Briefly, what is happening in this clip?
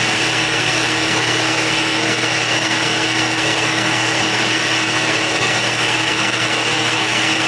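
Steady hum of a running electric fan, with a faint high whine and no change throughout.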